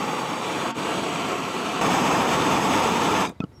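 Handheld gas torch flame hissing steadily against a padlock, heating it to melt through. The hiss grows louder about halfway through and cuts off suddenly shortly before the end.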